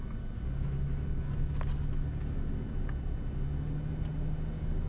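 Engine and road noise of a moving car, heard from inside the cabin: a steady low drone with a few faint ticks.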